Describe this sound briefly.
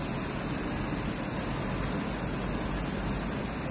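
Torrential rain pouring down in a steady, even hiss that does not let up.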